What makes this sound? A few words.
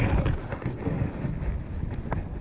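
wind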